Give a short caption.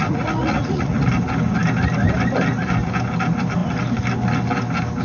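A small motor humming steadily with a fast, even rattle.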